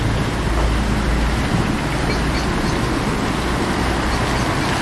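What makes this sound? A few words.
fountain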